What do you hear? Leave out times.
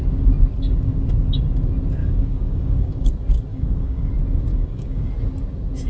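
Car cabin noise while driving: a steady low rumble of engine and road, with a faint steady hum.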